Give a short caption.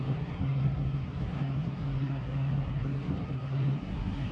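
Wake boat's engine running steadily under the rush of wake water and wind.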